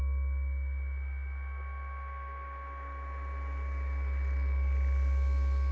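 Ambient meditation drone: a deep bass tone that ebbs and swells slowly under several steady, pure high tones, with a soft hiss rising through the middle.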